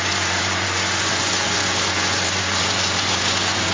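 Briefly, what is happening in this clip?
Avant compact loader's engine running steadily while its front-mounted Lawn Mower 1500 deck cuts grass.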